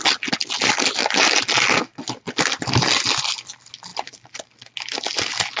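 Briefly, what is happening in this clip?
Foil wrappers of Panini Euro 2016 Prizm soccer card packs being torn open and crumpled by hand, crinkling in bursts with short pauses between.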